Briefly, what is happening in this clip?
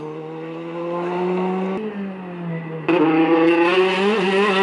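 Rally cars accelerating hard one after another. Each engine climbs in pitch through a gear, drops at the shift and climbs again.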